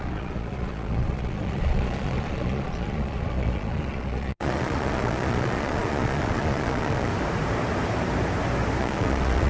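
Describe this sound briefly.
Heavy rain and road noise heard from inside a moving car.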